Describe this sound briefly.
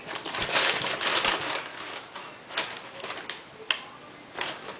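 Tissue paper rustling and crinkling as a sneaker is handled in its box, in a run of short bursts.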